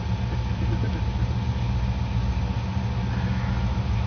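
A running engine idling with a steady low hum, and no shot or impact.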